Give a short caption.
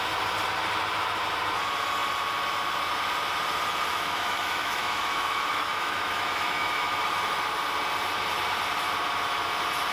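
Metal-turning lathe running steadily with a whine from its drive, while a hand radiusing tool is held against the spinning steel connecting rod.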